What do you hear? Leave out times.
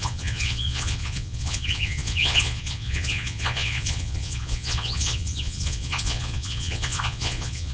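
Light rain pattering and dripping on twigs and leaf litter, with small birds singing in short, scattered phrases.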